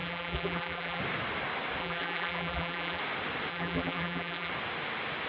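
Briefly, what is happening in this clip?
Passenger train coaches rolling past at speed: a steady rushing noise of wheels on rail and moving air, with wind gusting on the microphone.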